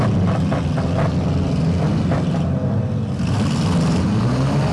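Compact demolition-derby cars' engines running and revving hard together, loud and overdriven, with a few sharp knocks in the first second or so.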